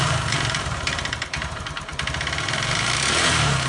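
Honda Verza's air-cooled single-cylinder engine being revved up twice, running rough with a kletek-kletek rattle that follows the throttle. The mechanic suspects a scored, damaged piston, possibly the connecting rod.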